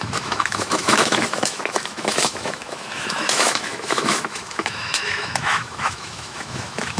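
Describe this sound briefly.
Hands handling white peat: scooping it from a metal tray and crumbling and pressing it into a plant pot. Scattered clicks and crackles run throughout.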